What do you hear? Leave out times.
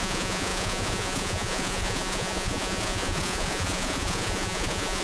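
Pink noise test signal for checking stereo speakers, a steady even hiss across the whole range.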